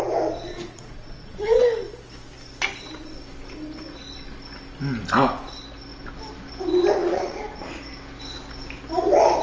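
Short wordless voice sounds while a man eats: a toddler's babbling and a man's "mm" as he chews, coming every couple of seconds. Under them runs a faint, steady high chirping.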